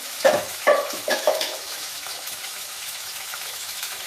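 Cubed potatoes frying in oil in a stainless-steel pan, with a steady sizzle. In about the first second and a half, five sharp metallic clinks ring out as the steel spatula knocks against the pan.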